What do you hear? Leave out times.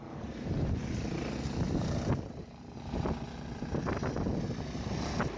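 Wind buffeting the microphone in uneven gusts, a rough rumbling noise that swells and dips.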